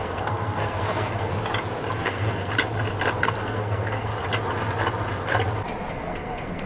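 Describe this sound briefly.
Fork tapping and scraping on a metal tray while eating, a scatter of faint irregular clicks.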